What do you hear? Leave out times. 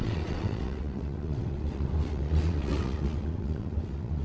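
A train rolling past: a steady low rumble of wheels and cars on the rails.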